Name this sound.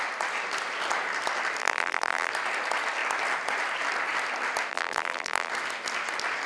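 audience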